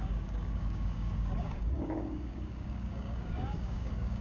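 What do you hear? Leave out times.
McLaren twin-turbo V8 idling.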